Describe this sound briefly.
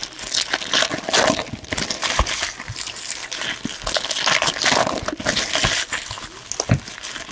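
Trading-card pack wrappers being torn open and crumpled.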